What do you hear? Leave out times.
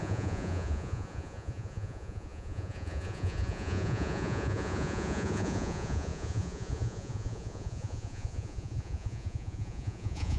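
1968 Chevrolet C10 pickup's engine running while the truck is driven, its sound swelling several times as it accelerates and easing back in between.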